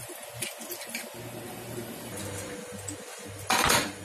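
A kitchen knife cutting through a raw puff-pastry sausage roll, its blade making a few faint clicks on the countertop. Just before the end comes a short, loud clatter of clicks.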